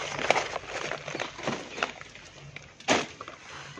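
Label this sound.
banana bunches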